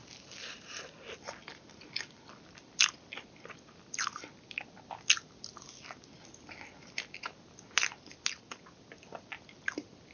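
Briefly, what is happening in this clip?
A person eating soft strawberry mousse cake close to the microphone: chewing and biting with many short, sharp mouth clicks coming irregularly.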